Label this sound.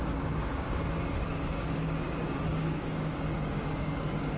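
truck engine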